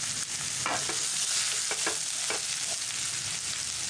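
Chopped bitter gourd sizzling as it fries in oil in a pan, a steady high hiss, with a few short scrapes of stirring about one, two and four seconds in.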